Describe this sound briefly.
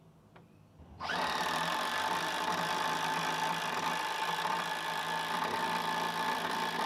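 Cordless drill running under load into a log rafter.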